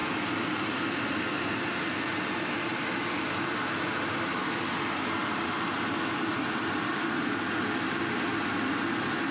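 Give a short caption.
Battered banana slices frying in hot oil in a stainless steel pan, a steady sizzle.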